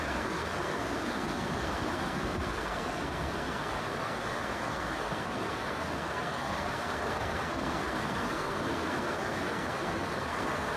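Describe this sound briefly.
Ocean surf breaking and washing up a sandy beach: a steady, even rushing of waves.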